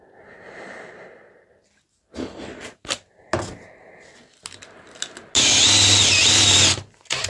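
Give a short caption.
Cordless drill running in three long bursts, its bit boring into the cell compartments of a cut-open lead-acid car battery, the whine shifting as the speed changes. Short knocks and rattles come between the bursts.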